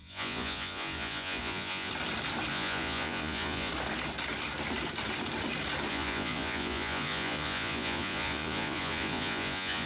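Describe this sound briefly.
Homemade magnet-and-lever bicycle drive running: aluminium rocker arms with stacks of neodymium ring magnets work over the spinning rear wheel with a fast, steady mechanical clatter.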